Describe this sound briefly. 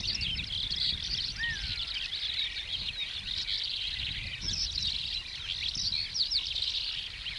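A dense, continuous chorus of high twittering chirps from small birds, with a low rumble underneath.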